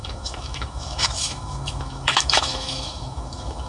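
Soft eating sounds: a spoon clicking lightly and small mouth noises as a mouthful is taken, with two sharp clicks close together about halfway through, over a faint steady low hum.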